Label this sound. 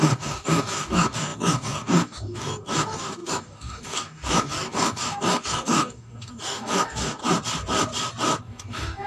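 hand saw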